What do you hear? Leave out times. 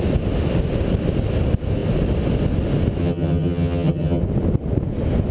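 Wind rushing hard over the camera's microphone on a fast downhill run at about 40 mph: a steady, deep, loud rush with a few brief dips and faint knocks from the road.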